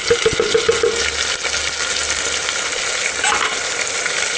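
Chopped tomatoes, onions and ginger-garlic paste sizzling steadily in hot oil in an aluminium pressure cooker, with several sharp clicks in the first second.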